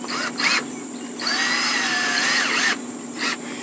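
Cordless drill in low gear driving a deck screw straight through a steel joist hanger into a wooden floor joist. It gives a short spin-up with a rising whine about half a second in, then runs steadily for about a second and a half, then gives a brief final blip near the end.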